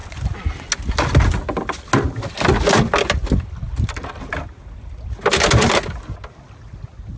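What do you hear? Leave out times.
Irregular knocks, clatter and rustling from gear being handled aboard a small fishing boat.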